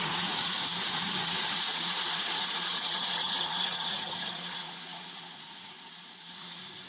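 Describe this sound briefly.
A few clicks.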